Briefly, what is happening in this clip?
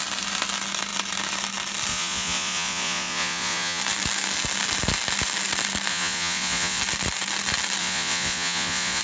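Hobart Handler 140 wire-feed welder running a flux-cored wire bead: the arc's continuous crackling sizzle over a steady low hum.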